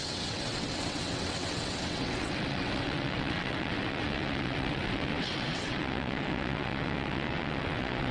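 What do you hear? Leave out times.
Running rice extrusion production line: a steady, loud machinery noise, like a rushing hiss, with no breaks.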